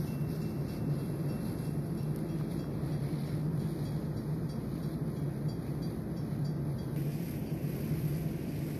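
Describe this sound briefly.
Fire engine's pump engine running at a constant speed: a steady, loud low drone that does not change.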